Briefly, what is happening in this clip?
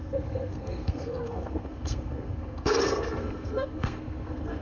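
A basketball bouncing on an outdoor court.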